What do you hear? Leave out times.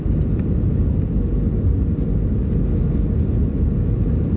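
Steady roar of engine and airflow noise inside the cabin of an Airbus A320 on final approach, heard from a window seat over the wing, with a faint steady whine above it.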